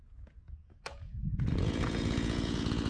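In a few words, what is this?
chainsaw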